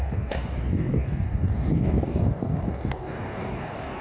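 Footsteps on a paved walking path: an irregular series of soft knocks over a steady low rumble.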